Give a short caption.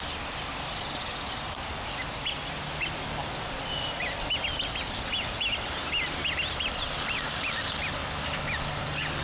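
Ducks calling on and off over steady outdoor background noise.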